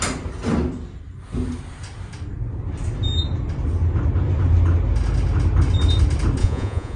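Original 1970s Otis traction elevator: its doors finish sliding shut with a couple of knocks, then the car sets off and travels with a low rumble that builds through the second half. Two short high beeps sound in the middle.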